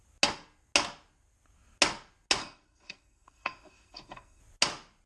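Ball-peen hammer striking a bearing driver to drive a new bearing into an NP231 transfer case housing by its outer race. Sharp metal taps come mostly in pairs about half a second apart, with a few lighter taps in the middle.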